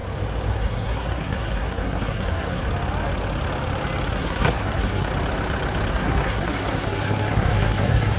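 A car engine running at low speed: a steady low hum that grows slightly louder near the end, with one sharp click about four and a half seconds in.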